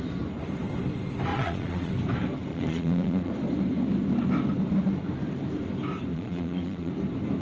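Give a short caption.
Running noise of the Joglosemarkerto passenger train heard inside an economy coach at speed: a steady rumble of wheels on the track, with a few brief higher clanks now and then.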